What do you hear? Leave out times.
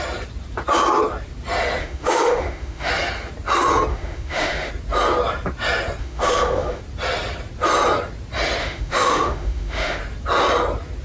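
A man breathing hard, winded from a set of dumbbell burpees.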